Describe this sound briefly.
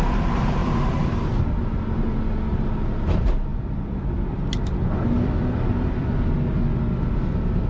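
Turbocharged 3.0-litre straight-six of a BMW 335i E93 with a straight-piped exhaust, driven hard: the engine pitch rises under acceleration and drops at shifts and lift-offs several times.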